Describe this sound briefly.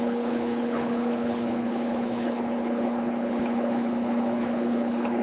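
A 1999 Engel ES7000-750 hydraulic plastic injection molding machine running, with a steady loud hum and whine over factory noise.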